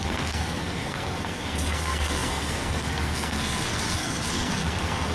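Cabbage manchurian batter balls deep-frying in hot oil in a steel kadhai: a steady sizzle with small crackles and pops, as freshly dropped batter bubbles in the oil.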